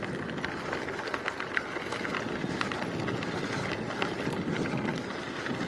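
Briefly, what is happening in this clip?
Riding noise of an e-bike on an asphalt path: a steady rush of tyre rolling and wind with scattered small clicks and rattles.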